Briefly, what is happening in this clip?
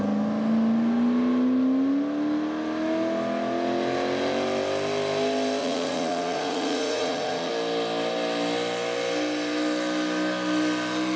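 Modified small-block V8 of a 4x4 pulling truck at full throttle hauling a pulling sled.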